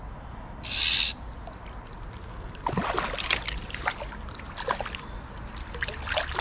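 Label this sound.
fish splashing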